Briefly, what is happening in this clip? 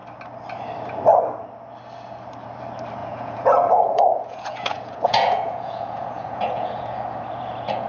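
A dog barking over and over in short barks that come in clusters, with a steady low hum underneath.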